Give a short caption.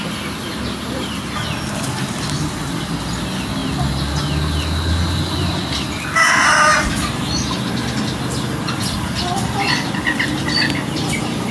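Chickens clucking and calling faintly in the background.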